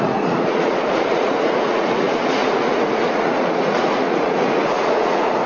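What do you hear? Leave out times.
New York City subway train running through the station, a loud, steady rumble of steel wheels on rail.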